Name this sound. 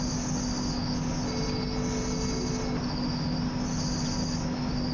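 cricket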